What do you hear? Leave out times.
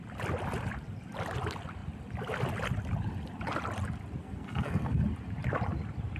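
Legs wading slowly through shallow, weedy water.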